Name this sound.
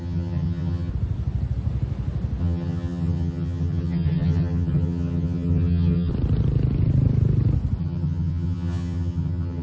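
wind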